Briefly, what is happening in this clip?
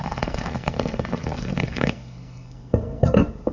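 Hot water poured in several pours from a side-handled clay kettle into porcelain tea vessels.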